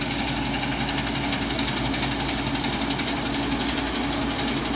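Combine harvester running steadily while its belt pickup header lifts a windrow of grass seed crop: a constant engine drone with a fast, even clatter from the pickup over it.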